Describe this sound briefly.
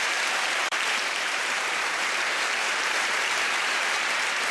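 Audience applause that breaks out at once and stays steady and loud throughout.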